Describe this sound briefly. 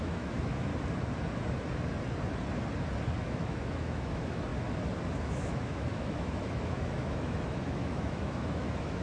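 Continuous low rushing of high river water pouring over a low dam and churning through the rapids below it, steady throughout.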